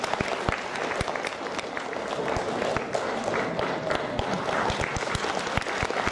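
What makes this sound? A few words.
audience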